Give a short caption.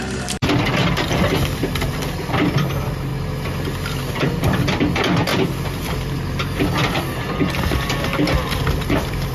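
JCB 3DX backhoe loader's diesel engine running steadily under load while its bucket pushes over an old brick-and-stone wall, with repeated knocks and the clatter of falling bricks and rubble.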